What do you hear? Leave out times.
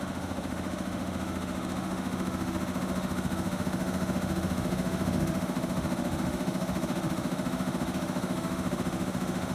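Emax 120-gallon air compressor running steadily just after start-up: a 10 hp electric motor driving a cast-iron piston pump through a triple-belt drive, with a dense hum and a fast pulsing. Its level creeps up slightly.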